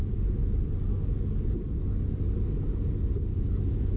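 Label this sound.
outboard motor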